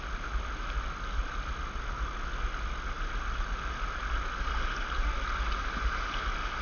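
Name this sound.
rapids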